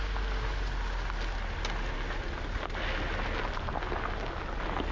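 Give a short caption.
An SUV driving along a gravel track, heard as a loud, steady rumble of wind and road noise on a camera mounted outside the car, with tyres on gravel.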